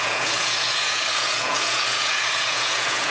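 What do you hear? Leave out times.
Turning gouge cutting a spinning maple blank on a wood lathe, a steady rasping hiss of shavings being peeled off as the piece is turned down to about 2 inches, with the lathe's low hum underneath.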